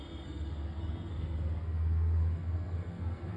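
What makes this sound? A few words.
rumble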